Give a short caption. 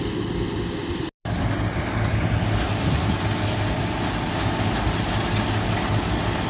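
New Holland TC5050 combine harvester running steadily, a constant engine and machinery drone.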